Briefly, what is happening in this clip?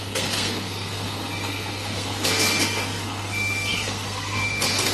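Automated transformer-bobbin machinery running with a steady hum and a repeating high-pitched tone.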